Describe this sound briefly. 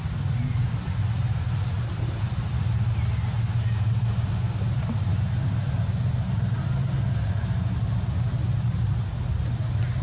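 Insects droning steadily at one high pitch, over a low steady rumble.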